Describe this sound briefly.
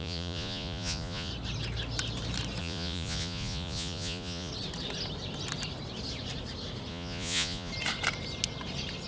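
Thick moisture-resistant tape being pulled off the roll and wrapped around a cable splice, giving irregular crackles and peeling clicks throughout.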